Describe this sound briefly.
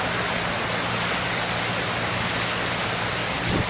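Swollen stream in flood, fast brown floodwater rushing through a narrow channel as a steady, even rush of water.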